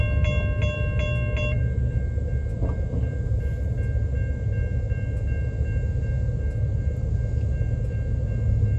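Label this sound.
crossing bell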